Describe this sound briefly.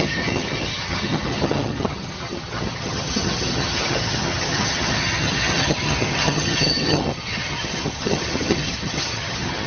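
Steel-wheeled coal hopper cars of a CSX freight train rolling steadily past, their wheels clicking and knocking over the rail joints, with short high-pitched wheel squeals coming and going.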